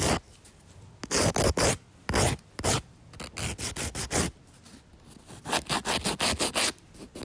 Sound effects > Objects / House appliances
nagu vīle / nail file
Household objects for sound recognition game
household, recording